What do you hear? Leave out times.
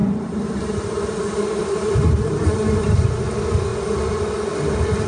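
Steady buzzing drone of a bee swarm.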